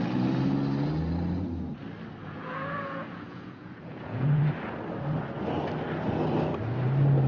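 Car engines revving hard, their pitch rising and falling as the cars accelerate, loudest near the end with a climbing engine note.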